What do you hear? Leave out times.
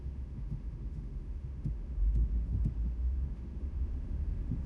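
Low rumble of a car driving slowly in city traffic, heard from inside the cabin.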